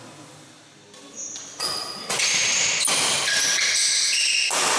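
Badminton rally: sharp racket hits on the shuttlecock and short, high-pitched squeaks of court shoes on the floor, starting about two seconds in and coming several times over the next three seconds.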